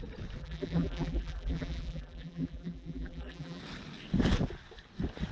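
Wind rumbling on the microphone, mixed with irregular rustles and knocks from wet waterproof clothing and a landing net being handled. A louder surge about four seconds in.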